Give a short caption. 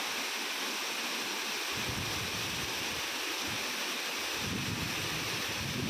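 A waterfall's steady rush of falling water, with a low rumble coming and going.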